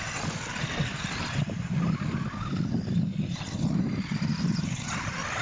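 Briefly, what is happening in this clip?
Radio-controlled monster trucks racing, their motors and gears whining and rising and falling in pitch as the throttle changes, over a steady low rumble.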